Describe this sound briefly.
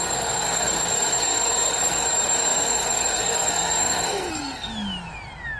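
Bosch 12V cordless angle grinder running.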